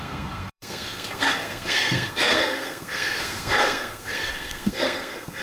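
A person breathing in heavy, ragged gasps, roughly two breaths a second, starting about half a second in.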